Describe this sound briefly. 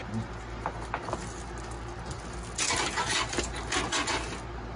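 Handling noise from fitting a PC power supply and its bundled power cables into a computer case: irregular bursts of rustling, light knocks and scrapes, with a low steady hum underneath.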